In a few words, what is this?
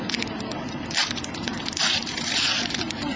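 card pack wrapper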